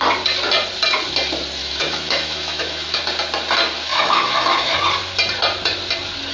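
Sliced onions sizzling in hot oil in a pressure cooker, frying toward light golden, while a metal spoon stirs and scrapes them. The spoon clinks often against the pot.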